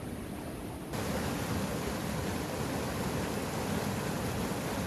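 Fast river rapids rushing over rocks: a steady hiss and rush of white water. About a second in it becomes louder and brighter.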